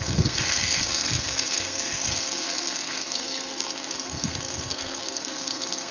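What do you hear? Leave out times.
Masala-coated whole fish shallow-frying in a little oil on a flat tawa, a steady sizzle over a faint steady hum from the induction cooktop.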